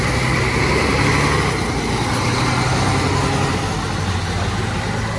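City bus engine running close by: a loud, steady low drone whose pitch shifts a little, with a faint steady whine above it.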